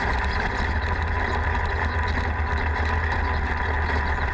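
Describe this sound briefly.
A Polaris RZR side-by-side's engine running steadily under way on a dirt trail, heard from on board as a continuous drone with a heavy deep rumble.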